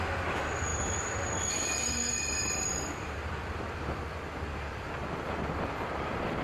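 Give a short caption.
Passenger train rolling slowly over yard tracks, heard from an open carriage window: a steady rumble of steel wheels on rail with a few sharp clacks over joints and points.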